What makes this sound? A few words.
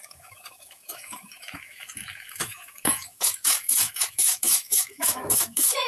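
ladle stirring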